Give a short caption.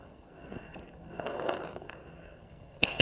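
Footsteps and rustling as a paintball player moves over the forest floor.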